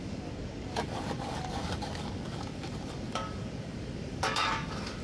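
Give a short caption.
Small clinks and knocks of cooking tools and firewood at an outdoor wood fire under a covered pot.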